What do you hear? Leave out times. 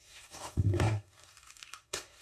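Cling film being pulled off its roll and crinkling.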